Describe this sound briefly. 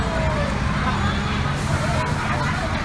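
Fire truck's diesel engine running steadily at low speed as the truck pulls forward, with people talking in the background.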